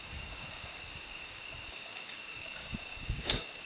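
Camera handling noise: a short sharp thump and rustle about three and a half seconds in, with a smaller one just before it, over a steady faint high-pitched whine.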